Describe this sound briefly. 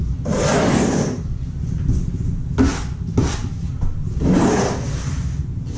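Irregular rough scraping strokes, about a dozen, some short and some drawn out, from a trowel spreading and smoothing thin-set mortar while Kerdi-Band is embedded along the shower pan's perimeter seams. A steady low hum runs underneath.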